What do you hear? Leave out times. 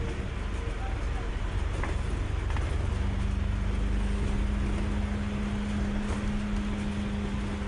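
Bus engine and drivetrain heard from inside the moving bus.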